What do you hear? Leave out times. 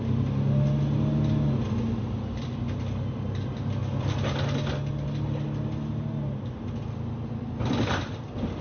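A Mercedes-Benz city bus's engine heard from inside the bus.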